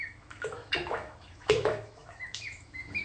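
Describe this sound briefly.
Ducklings peeping in short high chirps, again and again, as they paddle in bathwater. A few louder knocks come through.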